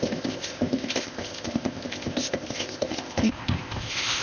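Fingertips patting and pressing tortilla dough flat on a plastic sheet over a wooden board: many rapid, light pats. About three and a half seconds in there is a thump, followed by a soft, steady rustle.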